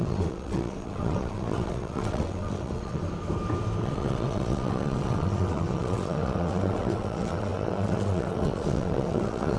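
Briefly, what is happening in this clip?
Tram running along its track, heard from on board.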